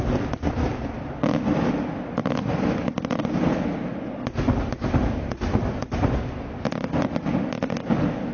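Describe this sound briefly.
Daytime fireworks: a rapid, unbroken barrage of bangs from shells bursting in the air, starting suddenly and going on without a pause.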